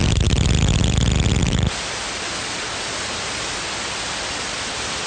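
Lo-fi rock recording's noisy opening: a loud, harsh din that cuts off suddenly about one and a half seconds in, leaving a steady hiss of static.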